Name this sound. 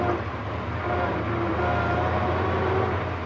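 car engine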